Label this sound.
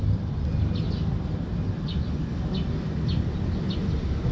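bird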